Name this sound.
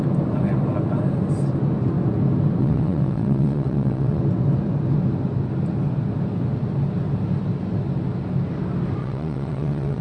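car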